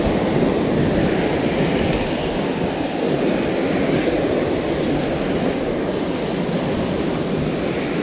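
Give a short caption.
Ocean surf breaking and washing over rocks, a steady rush, with some wind on the microphone.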